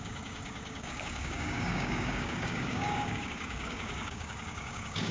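Ashok Leyland truck's diesel engine running as the truck pulls out of a shed and drives slowly past. A sudden louder burst comes near the end.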